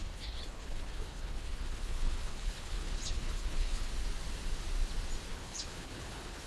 Am Adelsberg, Bad Berka, Germany - Breezes, birds and drones beneath Paulinentrum Bad Berka.
Best listening with headphones.
A relaxed atmosphere with soft to strong breezes, sounds of birds and drones of distant vehicular traffic.
This location is beneath a tourist attraction "Paulinenturm".The Paulinenturm is an observation tower of the city of Bad Berka. It is located on the 416 metre high Adelsberg on the eastern edge of the city, about 150 metres above the valley bottom of the Ilm.
Recording and monitoring gear: Zoom F4 Field Recorder, LOM MikroUsi Pro, Beyerdynamic DT 770 PRO/ DT 1990 PRO.